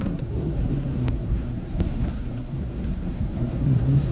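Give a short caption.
KiHa 40 diesel railcar heard from inside the passenger cabin while running: a steady diesel engine drone over the rumble of wheels on rail.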